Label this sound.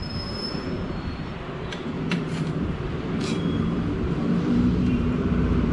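engine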